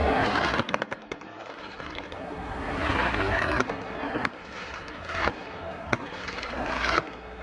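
Fireworks display: aerial shells bursting, with many sharp bangs and cracks between swells of hiss, the loudest right at the start.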